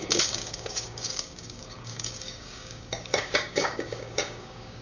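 Salt being tipped from a plastic container into an aluminium pot of seasoned raw chicken thighs, with sharp clicks and clinks of handling on the metal pot: a cluster just after the start and several more about three to four seconds in.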